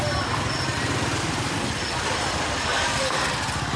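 Motor scooter engine running close by with a steady low, rapidly pulsing throb, under scattered voices of market chatter.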